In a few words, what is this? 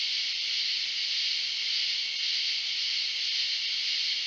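insects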